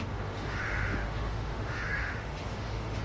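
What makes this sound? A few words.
bird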